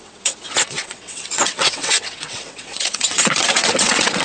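Handling noise from a long D-cell battery pack and its grey plastic tube being slid and shifted by hand: scattered clicks and knocks, then from about three seconds in a quick run of rattling clicks and scraping.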